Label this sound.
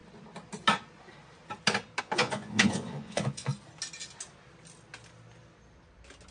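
household items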